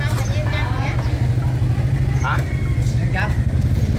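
A small engine idling: a steady, low drone with a fast, even pulse. Faint voices talk over it.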